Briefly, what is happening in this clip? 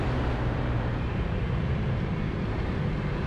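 Scooter engine running under way on the road.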